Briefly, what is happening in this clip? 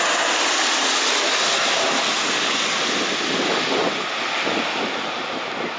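Airliner passing close by.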